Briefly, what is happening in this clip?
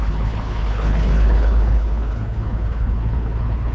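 Street traffic.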